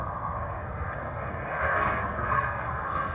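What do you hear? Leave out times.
Airplane passing overhead.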